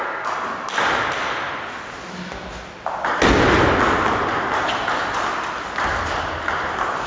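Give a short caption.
Table tennis rally: the celluloid ball clicking off the bats and table in quick succession, echoing in the hall.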